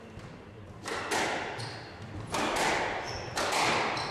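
Squash rally: a squash ball struck by rackets and hitting the court walls, several sharp hits echoing around the court, starting about a second in. Short high squeaks of sports shoes on the wooden floor come between the hits.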